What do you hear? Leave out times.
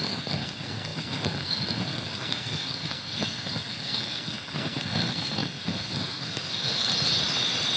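Wood fire crackling in a metal fire can.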